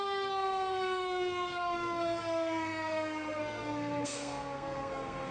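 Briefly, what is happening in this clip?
Fire engine's siren wailing.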